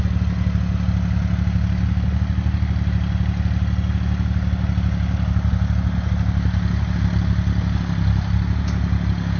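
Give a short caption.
A 60-horsepower farm tractor's diesel engine running steadily under load as it drags a rear grading blade through loose soil.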